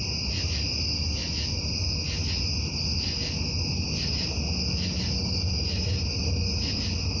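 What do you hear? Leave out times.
Steady low industrial hum and rumble from the Casting Solutions foundry, a noise the recordist considers a breach of the noise ordinance. Over it, crickets chirp in an even, regular pulsing chorus.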